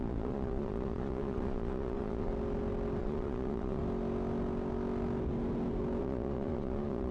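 Motorcycle with an SC Project aftermarket exhaust running at steady revs while riding. Its note dips slightly about half a second in, then holds steady.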